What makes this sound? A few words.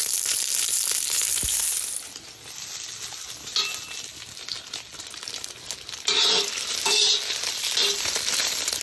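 frying fat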